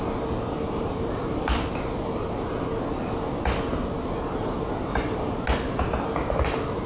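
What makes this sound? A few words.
keyboard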